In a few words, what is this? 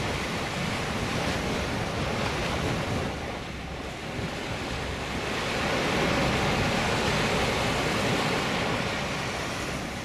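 sea waves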